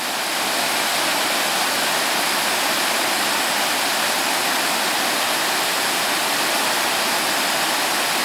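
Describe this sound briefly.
Whitewater of the Fukiwari Falls cascades rushing over smooth rock ledges: a dense, steady rush of falling water.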